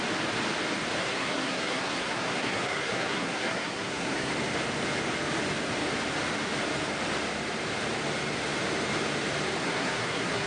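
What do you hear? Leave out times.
Steady running noise of a food-processing factory floor, with machinery and ventilation running together and a faint high whine held throughout.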